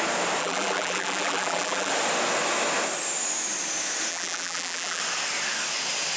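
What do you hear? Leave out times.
Unlimited modified pulling tractor running flat out under load with a loud, high whine over the engine noise.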